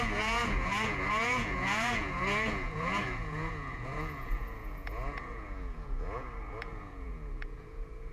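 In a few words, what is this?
snowmobile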